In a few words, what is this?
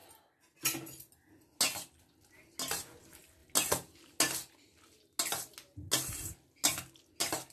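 spoon and bowl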